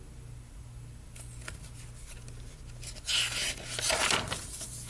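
A paper page of a picture book being turned: a soft rustle about three seconds in, then a louder swish of the page a second later.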